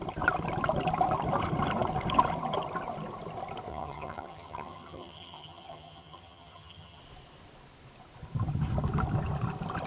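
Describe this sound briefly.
A scuba diver breathing through a regulator underwater.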